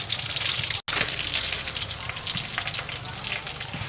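Battered shrimp deep-frying in hot oil in a wok: a steady crackling sizzle. It cuts out for an instant about a second in, then resumes.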